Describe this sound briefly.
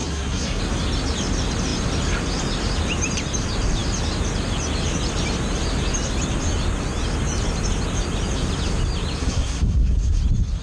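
American goldfinches calling in a steady run of short, high chirps.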